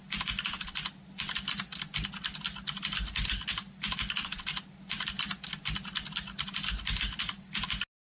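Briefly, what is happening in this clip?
Computer keyboard typing: rapid key clicks in several runs separated by short pauses.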